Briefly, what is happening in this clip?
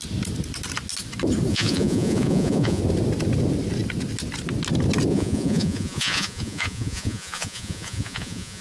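Boards being pried off a wooden wooden pallet with a wrecking bar: many sharp cracks, knocks and metal clinks.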